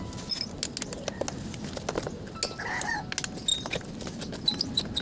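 Scattered sharp metallic clicks and taps of bolts and parts being handled and turned by hand on a motorcycle's rear brake master cylinder mount, with a chicken clucking briefly about three seconds in.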